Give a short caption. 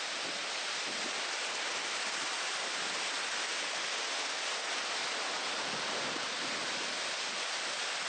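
Small waves breaking and washing up a sand beach.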